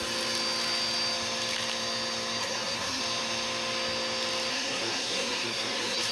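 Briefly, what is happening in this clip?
Vacuum cleaner running steadily, its motor giving a constant hum and whine over the rush of suction, with faint scattered crackles of crunchy debris being picked up.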